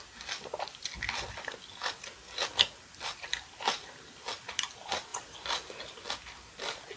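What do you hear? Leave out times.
A person chewing crunchy kimchi close to the microphone.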